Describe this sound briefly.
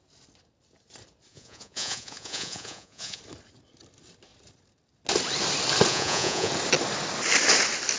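Dry banana leaves rustling and crackling in scattered bursts.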